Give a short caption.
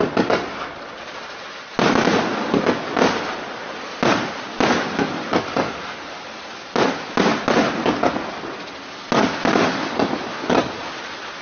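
Fireworks display: aerial shells bursting in a rapid run of sharp bangs, often several in quick succession.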